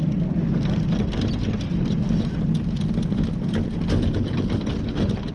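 Cadet wing kart's small single-cylinder engine idling close by, a steady low drone with frequent sharp ticks and rattles over it.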